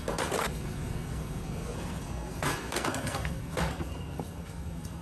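Metal baking trays knocking and clanking in a few sharp hits, a pair about half a second in, a cluster near the middle and one more shortly after, over a steady low hum.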